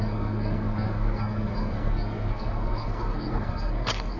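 Outdoor dusk ambience: insects keep up a faint high chirping, about three chirps a second, over a steady low rumble. A brief sharp noise cuts in about four seconds in.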